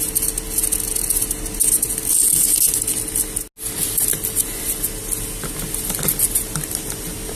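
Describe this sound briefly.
Hamster's claws scratching and scrabbling on cardboard.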